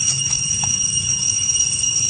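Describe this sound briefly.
Forest insects droning steadily on a few high, unchanging pitches over a low rumble.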